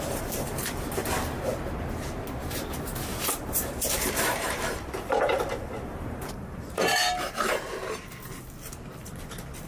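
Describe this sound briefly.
Large kitchen knife cutting a raw whole chicken into pieces on a wooden board: scattered knocks as the blade chops through the joints onto the wood.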